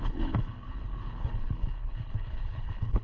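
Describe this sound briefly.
Beta 300 RR two-stroke dirt bike engine revving up and down under riding load, its pitch rising and falling. Sharp knocks and clatter from the bike run through it.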